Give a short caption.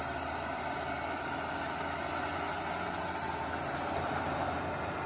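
Heavy diesel earthmoving machinery running steadily.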